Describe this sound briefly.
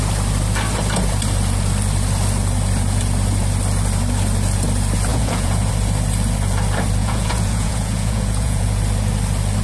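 New Holland Kobelco E 50.2 C mini excavator's diesel engine running steadily, over the rush of water pouring through the breached beaver dam.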